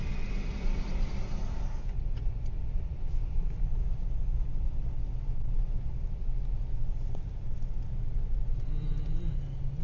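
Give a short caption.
Car driving along a town street heard from inside the cabin: a steady low engine and road rumble.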